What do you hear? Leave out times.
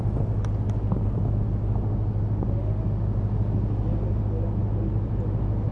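A steady low mechanical hum runs unchanged under faint outdoor background noise, with only a few faint scattered clicks.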